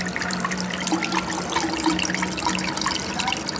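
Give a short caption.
Shower water splashing and dripping over a steady low hum.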